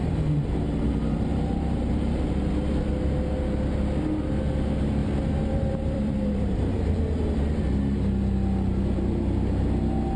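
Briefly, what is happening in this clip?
1989 BMW 325i's M20B25 inline-six, with a Spec E30 exhaust and aftermarket muffler, heard from inside the gutted cabin accelerating hard onto the track. The revs climb in long pulls, broken by gear changes a few times.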